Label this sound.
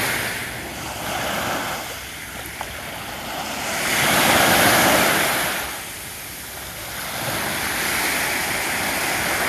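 ocean waves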